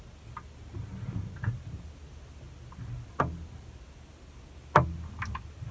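A few small sharp ticks, the two loudest about three and four and a half seconds in, over a low uneven rumble.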